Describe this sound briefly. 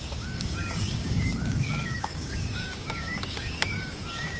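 Rainforest birdsong.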